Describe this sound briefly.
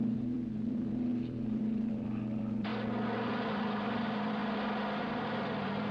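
Steady drone of a twin piston-engined ski plane.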